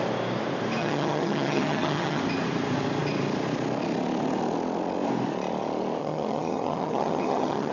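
Ferromex diesel freight train running: a steady loud rumble with faint light clicks now and then.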